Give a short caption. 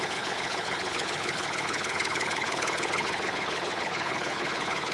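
Tractor engine running steadily, a dense clattering rumble at an even level.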